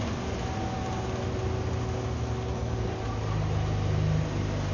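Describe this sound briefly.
Alexander Dennis Enviro200 bus's diesel engine and transmission heard from inside the passenger saloon.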